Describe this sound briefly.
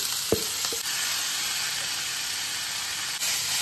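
Mixed vegetables (broccoli, carrot, zucchini, mushroom) clatter as they are tossed in a steel bowl.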